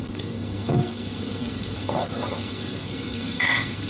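Sliced winged beans sizzling in hot oil in a wok as they are tipped in and stirred with a silicone spatula. There is a knock about a second in and a sharper, ringing clink near the end.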